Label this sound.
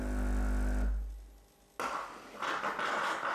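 espresso machine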